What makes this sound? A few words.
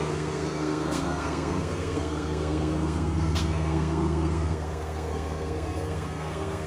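machine hum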